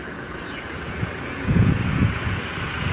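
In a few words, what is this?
vehicle horn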